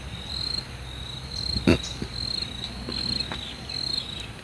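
A cricket chirping steadily, short high pulses about twice a second. A single sharp click comes about one and a half seconds in.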